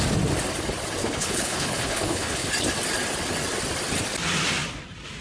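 Heavy thunderstorm rain pouring down, with a low rumble of thunder dying away in the first half-second and a steady hiss of rain after it.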